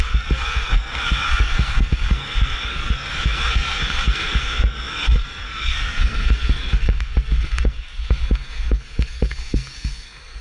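Wind buffeting an action camera's microphone in irregular low thumps while skiing downhill, over the steady hiss of skis sliding on snow. The hiss grows fainter in the second half as the skier nears the lift.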